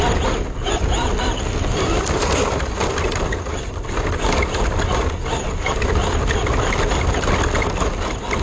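Onboard sound of a Traxxas RC car driving over gravel: a loud, rough rumble and crunch of the tyres with the chassis rattling, starting suddenly and running steadily.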